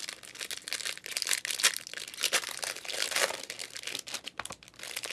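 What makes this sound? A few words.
card pack wrapper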